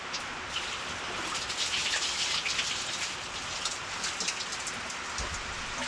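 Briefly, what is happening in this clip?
Water splashing and dripping onto the floor during a dipper bucket bath, an even patter with scattered splashes.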